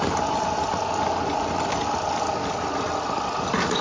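Beyblade spinning tops whirring steadily in a plastic stadium, with a faint steady tone. Near the end come a few sharp clicks as the centre top wobbles and knocks against the floor.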